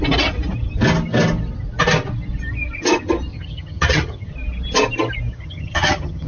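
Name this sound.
engine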